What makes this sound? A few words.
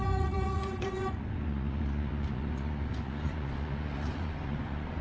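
car horn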